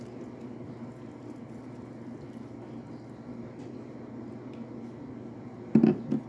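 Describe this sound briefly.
Hands mixing flour and warm water into pizza dough in a large glass bowl: soft handling sounds over a steady low hum.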